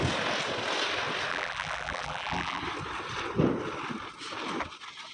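Diwali ground-spinner fireworks burning on the ground, a steady fizzing hiss of sprayed sparks that cuts off about four and a half seconds in.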